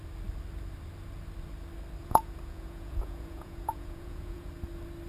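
Underwater ambience picked up by a submerged camera: a low muffled rumble with a steady hum, a sharp click a little under halfway through, and two fainter ticks after it.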